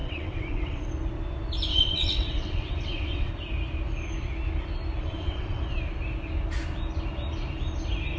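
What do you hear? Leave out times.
Steady rush of water pouring over a low dam onto rocky rapids.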